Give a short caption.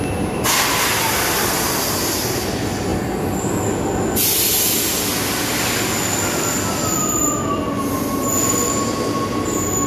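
Rome Metro train arriving at an underground platform over a steady rumble.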